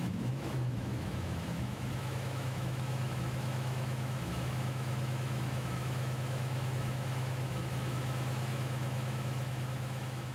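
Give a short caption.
1965 Plymouth Barracuda's 273 cubic-inch V8 idling with the hood open.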